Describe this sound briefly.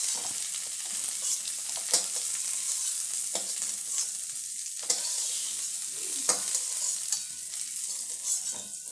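Fried taro pieces sizzling in hot oil in a metal kadai as a spatula scoops them out, scraping and knocking against the pan.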